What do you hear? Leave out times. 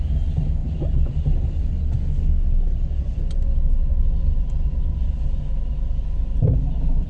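Steady low rumble of a car being driven through city traffic, engine and tyre noise.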